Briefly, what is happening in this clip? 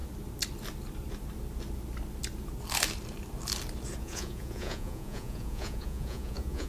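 Close-up chewing and crunching of crisp romaine lettuce and grilled cuttlefish, with irregular wet mouth clicks.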